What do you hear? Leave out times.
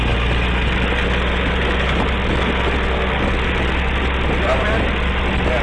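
A small high-wing plane's engine running steadily while taxiing, heard from inside the cabin with the door open.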